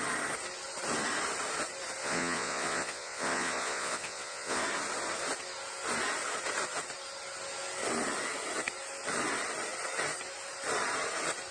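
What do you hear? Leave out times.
Worx WG324E 20 V cordless pruning saw running and cutting a branch into short pieces.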